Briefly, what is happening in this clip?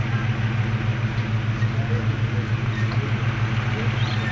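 Steady drone of a vehicle engine with road noise, heard from inside the moving vehicle: a constant low hum that neither rises nor falls in pitch.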